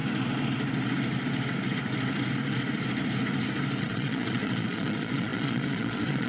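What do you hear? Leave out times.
Bizon Z056 combine harvester's diesel engine running steadily under load with its threshing machinery turning.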